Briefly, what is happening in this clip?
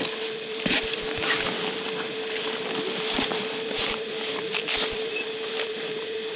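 Scattered short crackles and clicks over a steady hum and hiss.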